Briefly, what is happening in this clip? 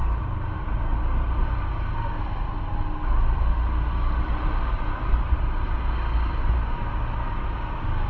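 Motorcycle engine running at low street speed, its pitch rising and falling with the throttle over a steady low rumble.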